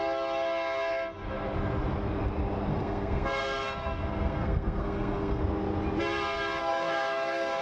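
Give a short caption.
Air horn of an approaching freight train's lead locomotive, a Union Pacific SD70M, sounding a chord in three blasts.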